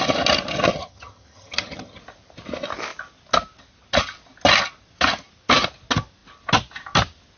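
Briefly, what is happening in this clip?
Irregular knocking and clattering: many short, sharp knocks, some in quick runs, with gaps between them.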